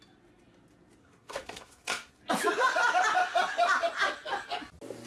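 A few sharp knocks about one and a half seconds in, then a loud burst of human laughter lasting about two and a half seconds. Near the end a steady low hum starts.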